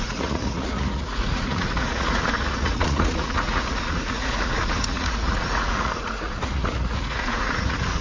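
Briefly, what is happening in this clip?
Mountain bike rolling fast over a rough dirt trail: a steady rumble of tyres on dirt with frequent clicks and knocks as the bike rattles over bumps, picked up by a camera mounted on the handlebars.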